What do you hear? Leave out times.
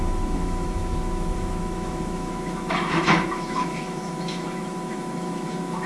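Kitchen clatter.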